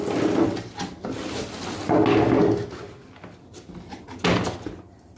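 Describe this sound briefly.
Hands rummaging in a cardboard box: cardboard rubbing and scraping.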